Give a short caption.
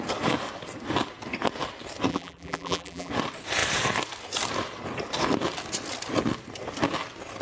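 Close-up biting and crunching into a block of packed snow: a dense, loud run of crisp crackling crunches.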